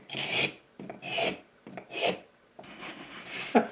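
Wood rasping and rubbing in short back-and-forth strokes, about one a second, with a longer, fainter rub near the end. It is a wooden lure blank working stiffly in a tight fit, the wood swollen with moisture.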